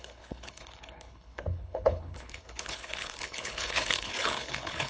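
Plastic MRE packets being handled and crinkled, with a dull knock about two seconds in and a dense, steady crackling through the second half.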